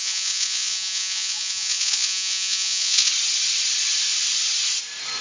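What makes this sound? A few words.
steam locomotive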